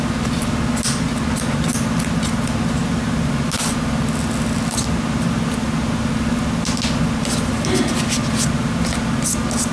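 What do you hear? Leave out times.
Paper pull-tab seal strips on a cardboard iPhone box being peeled off, with scattered crisp ticks and short rustles of the box being handled.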